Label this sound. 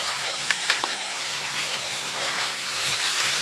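stream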